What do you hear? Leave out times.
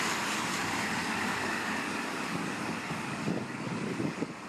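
Freight train of tank cars rolling past: a steady rumble and clatter of steel wheels on the rails, with a few louder knocks.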